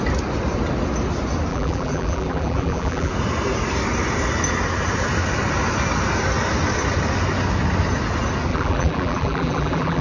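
Steady road-traffic rumble from vehicles in a store parking lot. About nine seconds in, a nearby engine hum grows louder for a couple of seconds.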